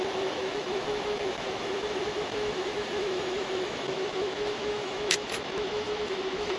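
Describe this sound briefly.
TIG welding arc from an AHP AlphaTIG 201XD, set to 136 amps with a foot pedal, fusing a steel tophat bung into a gas tank.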